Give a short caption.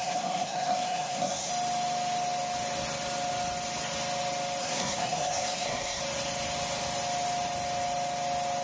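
Polystyrene concrete block production line machinery running: a steady hum and two held whining tones under a loud hiss that does not change.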